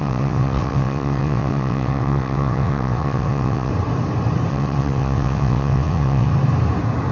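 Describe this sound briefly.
A fire engine's diesel engine running steadily at pumping speed, supplying water to a hose line, with the rushing hiss of the hose stream on top.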